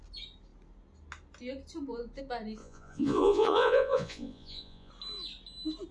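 People's voices talking, loudest about three seconds in, with a faint steady high tone near the end.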